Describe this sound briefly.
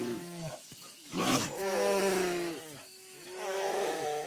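Two Eurasian brown bears fighting, growling and roaring.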